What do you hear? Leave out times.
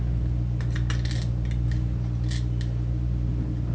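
Small steel razor blade being prised out of a plastic thread-cutter housing with a small screwdriver: scattered faint clicks and light ticks of metal on plastic, over a steady low hum.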